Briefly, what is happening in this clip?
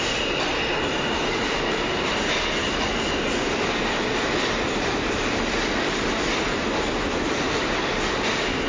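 R160A subway train pulling out of the station and running past along the platform: a loud, steady rumble of steel wheels on rail with clickety-clack over the rail joints and a faint high motor whine.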